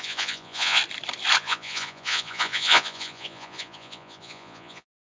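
Shiny foil trading-card pack wrapper being torn open and crinkled by hand, in irregular crackling rips. The sound cuts off suddenly about five seconds in.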